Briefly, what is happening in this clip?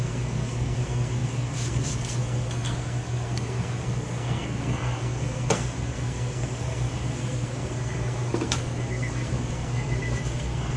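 A steady low machine hum, with a few sharp clicks and knocks.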